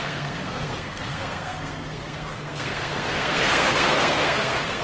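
Sea waves washing up on a sandy beach, with one wave swelling louder and breaking about three and a half seconds in.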